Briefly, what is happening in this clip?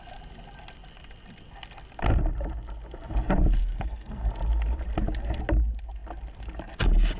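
Underwater water noise heard through a diver's camera housing while spearfishing: muffled sloshing and gurgling with scattered knocks and clicks.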